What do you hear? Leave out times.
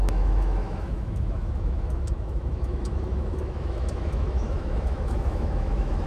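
Engine and road rumble inside the cab of a moving cab-over truck.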